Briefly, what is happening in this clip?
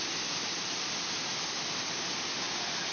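Waterfall.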